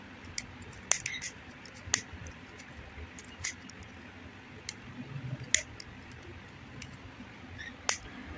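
Light handling noise: scattered small sharp clicks and taps at irregular moments, over a faint steady room hiss.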